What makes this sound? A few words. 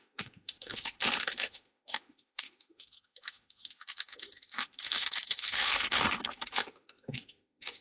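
card packs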